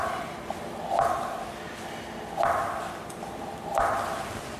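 A knife slicing through a frozen roll of pepper-crust butter. Each stroke ends in a sharp knock of the blade on a plastic cutting board with a short ringing tail. There are three strokes, about one and a half seconds apart.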